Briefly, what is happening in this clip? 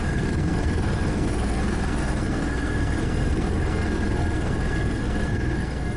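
Helicopter in flight heard from inside the cabin.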